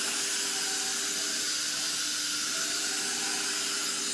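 Steady blast of compressed air hissing from the CNC router's automatic tool changer during a tool change. It starts suddenly and cuts off suddenly after about four and a half seconds.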